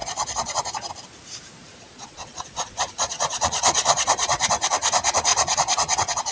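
Liner pen nib scratching across kraft paper in quick back-and-forth hatching strokes, several a second. The strokes pause for about a second early on, resume, and stop near the end.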